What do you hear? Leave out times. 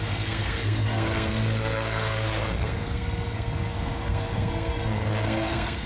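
Radio-controlled model helicopter in flight: a steady whine from the motor and rotor blades, shifting in pitch a few times as it manoeuvres.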